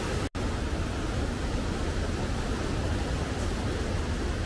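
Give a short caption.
Mountain stream rushing loudly, swollen after several days of rain, a dense steady roar of water.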